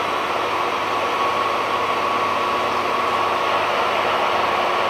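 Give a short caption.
A large car ferry's engines and ventilation machinery running as it comes alongside the quay.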